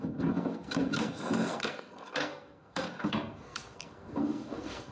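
Irregular metallic clunks, knocks and a short scrape as a loosely fastened body panel on a 1970 Chevelle is worked free and pulled off.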